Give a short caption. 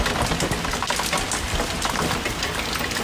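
Heavy thunderstorm rain.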